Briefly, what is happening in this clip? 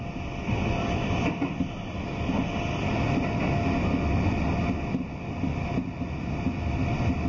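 Keio Line commuter train heard from inside the carriage as it runs into a station and slows to a stop: a steady rumble of wheels and running gear, with a thin steady high tone over it.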